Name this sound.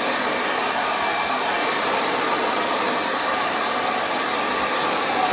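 hair dryer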